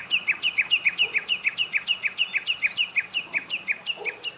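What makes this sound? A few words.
bird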